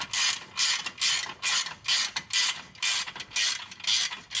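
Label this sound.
ratchet wrench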